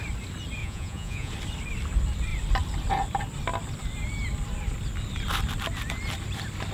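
Knife chopping green onions on a wooden board: a few single cuts, then quick runs of chops about five and a half seconds in and again near the end. Birds chirp throughout over a steady high-pitched whine.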